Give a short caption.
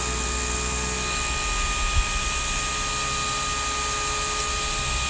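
Small propeller motor of an LED flying orb ball toy running steadily in the hand, an even high-pitched whir.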